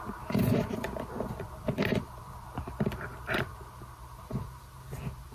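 Plastic action figures being handled and set down on a hard surface: a handful of separate light clicks and knocks spread over several seconds.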